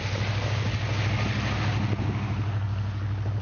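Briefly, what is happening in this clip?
A vehicle engine humming steadily under a hiss of wind noise.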